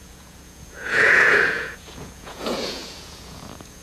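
A man's loud breath, about a second long, about half a second in, from the effort of a floor exercise, then a fainter, shorter breath.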